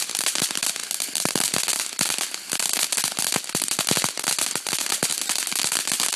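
Ground fountain firework spraying sparks: a hiss under a dense, irregular crackle of sharp pops, many a second, from its crackling stars.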